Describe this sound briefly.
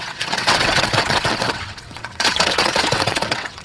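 Live mud crabs being washed by hand in water in a stainless steel bowl: water splashing, with the crabs' shells and claws clicking and knocking against each other and the bowl.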